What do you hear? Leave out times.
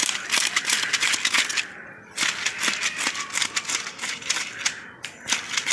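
A knife scraping the scales off a rohu fish in rapid, rasping strokes.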